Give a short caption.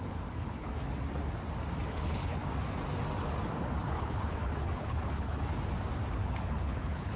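City street traffic noise: a steady hum of passing cars with a low rumble underneath.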